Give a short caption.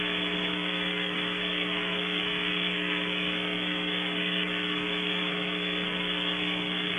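Steady electrical hum with a buzz of evenly spaced overtones and a constant hiss from the nest camera's audio line.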